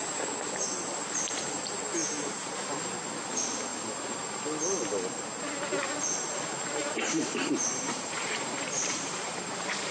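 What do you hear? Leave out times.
Insects chirping in the undergrowth.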